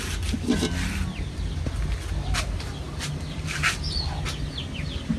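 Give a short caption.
Chickens clucking and calling at intervals.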